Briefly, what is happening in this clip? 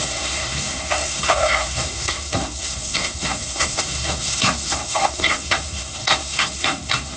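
Shredded preserved radish and ginger dry-frying in a non-stick pan without oil: a faint steady sizzle, with wooden chopsticks clicking and scraping against the pan as they stir.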